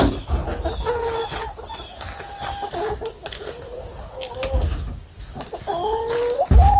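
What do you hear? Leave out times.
Backyard hens clucking, a steady run of short, soft calls. A few low thumps come through.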